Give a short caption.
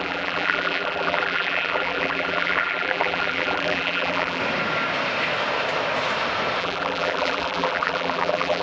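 Airbus A330-200's Rolls-Royce Trent 700 turbofans at takeoff power during the takeoff roll: a steady loud jet roar.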